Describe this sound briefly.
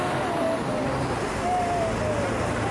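Steady outdoor traffic noise, with one vehicle's engine rising in pitch as it accelerates past.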